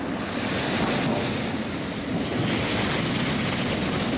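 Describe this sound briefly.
Steady rumbling roar of a stormy sea, breaking surf and wind.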